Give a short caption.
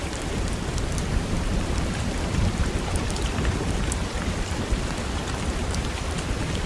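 Steady rain falling, with scattered individual drops ticking.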